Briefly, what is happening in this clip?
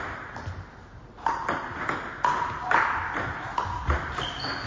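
Table tennis rally.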